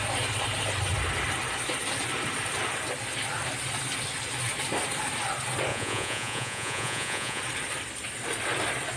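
Water from a garden hose spraying and splashing onto potted plants and the concrete ground: a steady hiss. A low hum fades out about a second in and comes back near the end, where there is a short thump.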